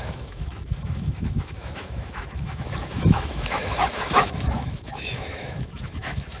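Dogs moving and panting close by in dry stubble grass, with footsteps rustling and wind rumbling on the microphone. A couple of short, sharper sounds stand out about three and a half and nearly four and a half seconds in.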